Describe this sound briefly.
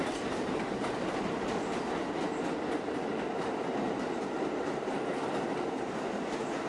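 NYC subway rail adhesion train of R32, R42 and converted R30 cars pulling out of the station and running away down the tunnel: a steady rumble with wheels clacking over the rail joints.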